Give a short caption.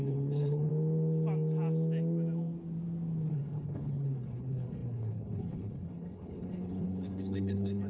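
Mk7 VW Golf GTI's turbocharged 2.0-litre four-cylinder heard from inside the cabin under hard driving. The engine note climbs steadily in pitch as the car pulls through the gears, dropping back at each shift or lift, several times over.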